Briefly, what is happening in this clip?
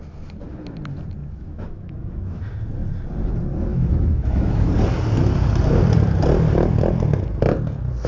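Dirt bike engine revving up and down as it is ridden, with the pitch rising and falling again and again.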